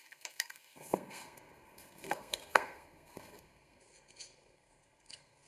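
Screwdriver working out the screws that hold old wooden scales on a rusty meat-axe handle, with scrapes and sharp clicks of metal and wood being handled. The clicks are loudest in the first half and grow sparse and faint later on.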